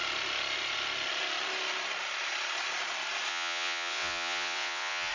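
Reciprocating saw running steadily as its blade cuts into the wall along a wooden window frame.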